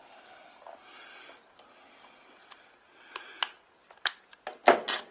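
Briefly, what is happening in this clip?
Cordless electric ratchet running in short bursts.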